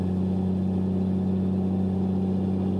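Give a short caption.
1992 Jeep Cherokee XJ's 4.0-litre inline six with a 2.5-inch straight pipe from the catalytic converter back, heard from inside the cab with the front windows down: idling.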